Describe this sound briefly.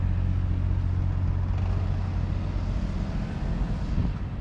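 Steady low rumble of road traffic, with cars and engines running on a nearby city street.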